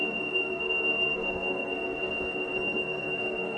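Lead-in (pilot) tone of a Commodore program cassette played back on a Commodore datasette: a single steady high-pitched tone, giving way to the file header's data signal right at the end.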